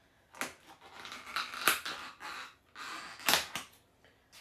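Thin plastic takeaway curry-sauce tub being handled while the sauce is poured out, giving a run of sharp clicks and crackles of the plastic, loudest twice, about two seconds and three and a half seconds in.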